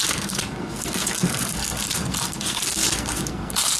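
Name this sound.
aluminium foil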